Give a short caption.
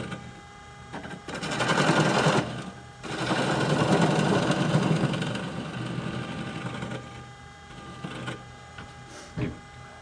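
Wood lathe running while a hand-held turning tool cuts into a spinning oak mortar blank.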